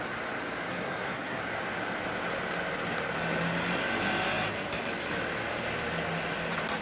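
Steady background noise with a low engine-like hum that grows louder midway, like a vehicle passing, and one sharp click about six and a half seconds in as the cardboard headset box is handled.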